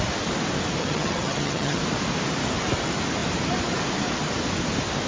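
Waterfall in flood, muddy water rushing down over rocks with a loud, steady, unbroken rush.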